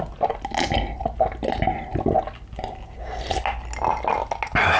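A person gulping water from a glass mug, a run of quick swallows with small glass and liquid sounds, ending in a brief louder rush of noise.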